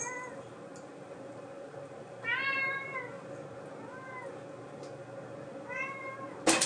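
A house cat meowing four times, drawn-out rising-and-falling cries, the second the longest and loudest: the cat demanding its food. Near the end a fast run of loud sharp knocks begins.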